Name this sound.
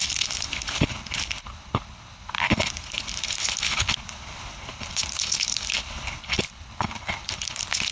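foam slime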